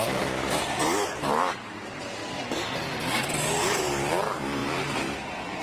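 Sidecar motocross outfit engines revving hard under racing load, the pitch repeatedly rising and falling.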